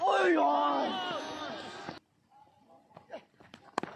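Men's voices shouting and calling out for about two seconds. The sound then cuts off abruptly to near quiet, with a few faint knocks.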